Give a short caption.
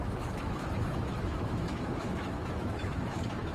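A small narrow-gauge steam locomotive and its carriage running along the track, heard from just behind the engine: a steady rumble and rattle of wheels on rails.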